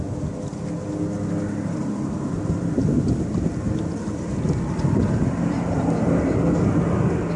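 Engine drone of a float-plane water bomber flying in low, growing louder as it approaches.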